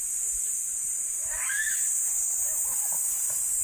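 Insects droning in the trees, a steady high-pitched hiss, with a short bird call about one and a half seconds in.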